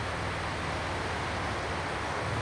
Shalun Beach, Tamsui Dist. - At the beach
At the beach, the waves
Zoom H2n MS+XY
New Taipei City, Taiwan, 4 April 2016